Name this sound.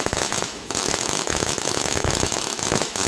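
welder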